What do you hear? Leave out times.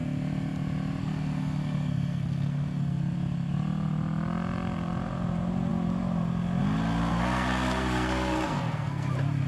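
2014 Polaris RZR 1000 side-by-side's parallel-twin engine revving hard.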